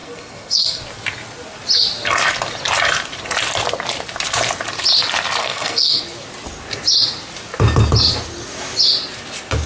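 Wooden spatula stirring and scraping around a stainless steel pot of bubbling curd soap, with a cluster of scrapes and clicks in the middle and a loud knock against the pot about seven and a half seconds in. Short high chirps repeat about once a second throughout.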